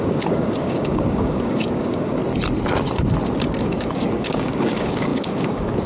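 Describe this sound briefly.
Steady rushing of wind and surf on the jetty.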